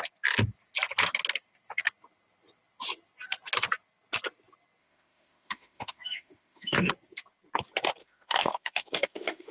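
Lined paper and cloth rustling and crinkling as they are handled and lifted, with a few dull knocks. The crackles come in irregular spells, with a pause around the middle.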